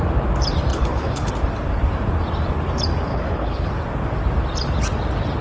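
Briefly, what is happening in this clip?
Small birds chirping outdoors, with short high calls scattered throughout over a steady low background rumble.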